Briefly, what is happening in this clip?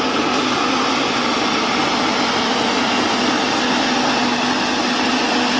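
Mortar mixing pump running: a steady mechanical drone with a constant hum and a strong hiss.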